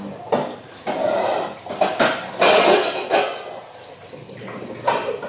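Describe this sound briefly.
Dishes being hand-washed at a kitchen sink: pots, plates and cutlery clattering against one another and the sink, with water from the tap. Sharp clanks come throughout.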